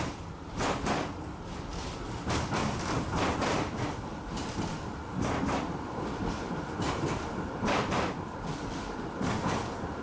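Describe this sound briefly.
Tram running along the track, heard from inside the car: a steady rumble of wheels and running gear, broken by frequent irregular sharp knocks from the wheels on the rails.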